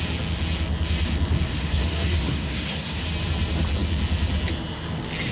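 Boat engine running steadily at trolling speed, a low rumble, with a steady high-pitched whine above it that breaks off briefly about a second in and again near the end.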